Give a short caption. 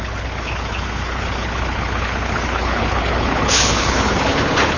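Volvo refuse truck's diesel engine.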